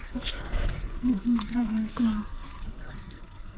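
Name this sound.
cricket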